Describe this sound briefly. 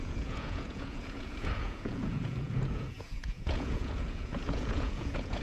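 Mountain bike ridden fast down a dirt trail: wind buffeting the microphone over tyres rolling on loose dirt, with frequent knocks and rattles from the bike over bumps.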